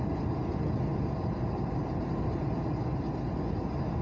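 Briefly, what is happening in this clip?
Steady road and engine noise of a car cruising on a highway, heard from inside the cabin, with a constant low hum and no change in speed.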